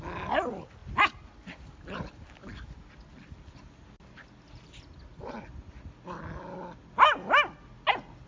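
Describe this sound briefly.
Vizsla puppy barking in short, scattered bursts.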